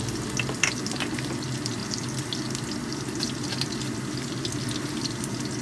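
Pork belly pieces sizzling in fat in a cast-iron skillet, a steady frying hiss with scattered crackling pops of spitting fat, one sharper pop about half a second in.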